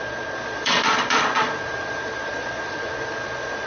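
Four light, sharp taps in quick succession about a second in, over quiet room tone with a faint steady high-pitched hum.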